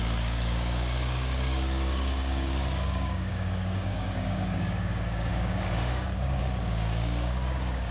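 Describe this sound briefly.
Engines of a tracked rice-carrier and a mired Kubota DC70 combine harvester running steadily.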